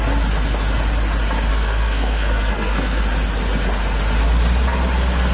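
Road roller's diesel engine running with a steady low rumble that grows a little louder about four seconds in, over a constant crackling clatter of glass beer bottles being crushed under its steel drums.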